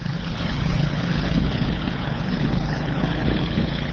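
Small motorcycle engine running steadily while riding along a sandy dirt track.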